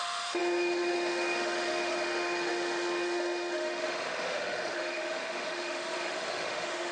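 Household floor polisher's motor running with a steady hum as its white non-abrasive fibre pads work a slurry of water and polishing powder into a marble floor, the final polishing stage. The hum comes in abruptly about half a second in.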